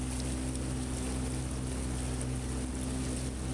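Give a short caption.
Outboard motor running at a steady speed while the boat cruises, an even hum with a steady hiss of water and wind over it.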